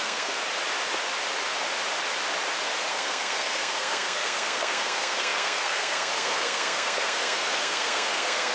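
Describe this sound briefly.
Steady rushing noise of flowing water, slowly growing louder, with a few faint ticks scattered through it.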